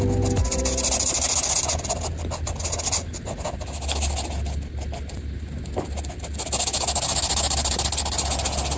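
Ohuhu marker tip stroking across coloring-book paper: a soft, faint scratchy hiss of back-and-forth strokes, busiest in the first couple of seconds and again over the last few, quieter in between.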